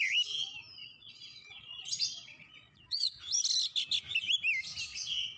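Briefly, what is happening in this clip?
Oriental magpie-robin singing loudly in phrase after phrase of quick rising and falling whistles and chattering notes, with short pauses between phrases.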